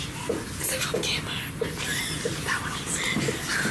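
Dry-erase marker on a whiteboard, a string of short strokes with brief squeaks about every half second and a light scratchy rasp between them.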